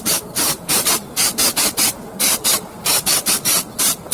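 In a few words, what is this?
spray paint can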